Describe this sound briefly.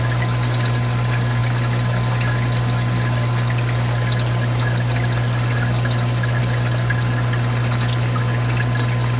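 Water trickling and pouring steadily through a saltwater aquarium's refugium and sump, over a steady low hum, with a few faint clicks.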